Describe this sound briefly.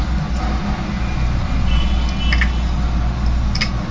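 A steady low background rumble, with a few light clicks scattered through it.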